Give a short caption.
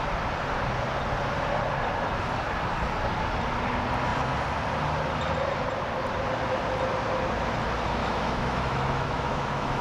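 Diesel semi-truck engines running as tractor-trailers pass through an intersection, over steady road traffic noise; the engine tones come and go and shift in pitch as the trucks move off.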